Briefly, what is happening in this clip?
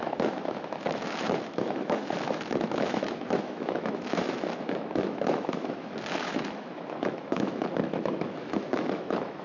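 Many fireworks and firecrackers going off at once in a dense, continuous barrage of overlapping bangs and crackling, with no pause.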